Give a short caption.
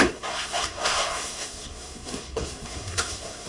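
Cardboard box sides being pulled and flexed away from a foam-packed mirror: scattered rustles and scrapes with a few sharper knocks.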